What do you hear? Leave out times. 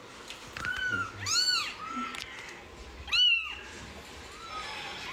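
Young kitten mewing: about seven short, high-pitched calls, each rising and falling in pitch.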